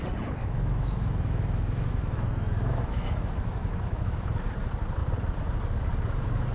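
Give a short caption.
Single-cylinder engine of a TVS Apache RTR 200 motorcycle running steadily at low speed in slow traffic.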